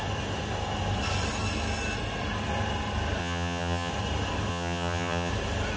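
Electric meat mincer running steadily: a constant low motor hum with a whine over it, and a short hiss about a second in.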